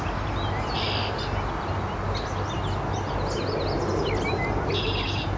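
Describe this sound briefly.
Several unseen songbirds calling in spring woodland.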